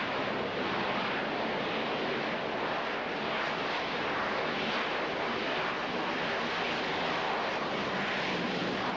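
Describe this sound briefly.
Harrier jump jet's Rolls-Royce Pegasus jet engine: a loud, steady jet roar as the aircraft hovers and manoeuvres.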